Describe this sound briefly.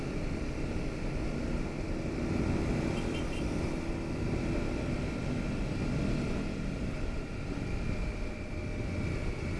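Royal Enfield Super Meteor 650's parallel-twin engine running at cruising speed, heard from the saddle under strong wind rush.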